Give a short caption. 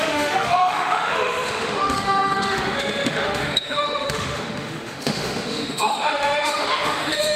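Basketball bouncing on a sports hall floor amid players' indistinct shouts, all echoing in the large hall.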